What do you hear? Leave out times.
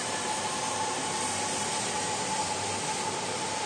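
E3 series Shinkansen train pulling out and accelerating over steady running noise.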